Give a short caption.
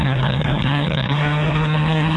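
Motorcycle engine pulling hard on a circuit, its pitch climbing slowly and dropping in a step at each upshift.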